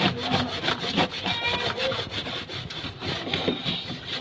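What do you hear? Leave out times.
Hands tightening the check nut under a washing machine's plastic tub: a run of rubbing, scraping and small clicks against plastic and metal.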